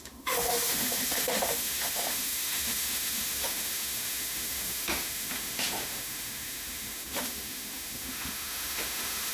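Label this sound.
frying onions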